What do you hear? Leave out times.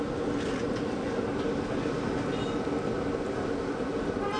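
Street traffic with a steady hum and car horns.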